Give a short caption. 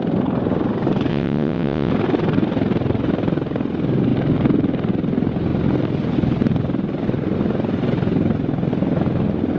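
CH-53E Super Stallion heavy-lift helicopter running on the ground with its rotors turning, a steady, unbroken din of its three turboshaft engines and rotor.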